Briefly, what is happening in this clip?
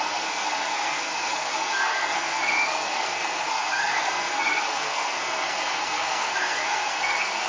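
Hair dryer blowing steadily, a continuous airy rush with a whine.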